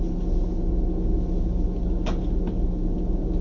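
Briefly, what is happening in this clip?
Running noise of an ICE high-speed train heard from inside the passenger coach: a steady low rumble with a constant hum, broken by a few faint sharp clicks.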